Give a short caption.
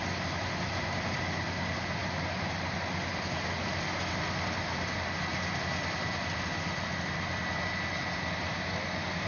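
Tracked rice combine harvester running steadily as it works through the rice: a constant engine drone with a thin steady high whine over it.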